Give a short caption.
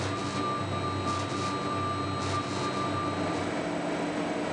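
UNISIG B700 BTA deep hole drilling machine running.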